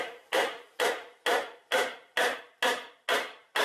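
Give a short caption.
A log off-cut used as a mallet knocking a green-wood rung into a drilled hole in a stool leg, wood striking wood.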